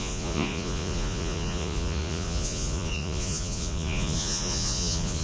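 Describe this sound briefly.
Water spraying from a shower head fitted to a tap, hissing steadily and spattering on a wire parrot cage and the wet floor beneath it.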